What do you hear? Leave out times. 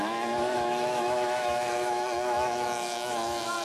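50 cc two-stroke racing moped engine running at high revs.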